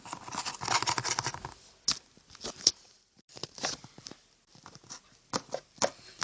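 Handling noise as a plastic toy figure is moved by hand across a surface: irregular taps and clicks, with a longer stretch of scraping and rustling about half a second in.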